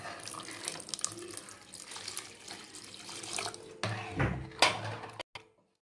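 Water being poured into mashed toor dal in an aluminium pressure cooker, with a metal ladle scraping and knocking against the pot. A few sharp knocks come about four seconds in.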